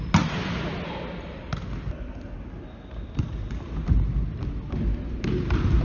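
Futsal ball being kicked and bouncing on a wooden sports-hall floor: a few sharp knocks that echo around the large hall.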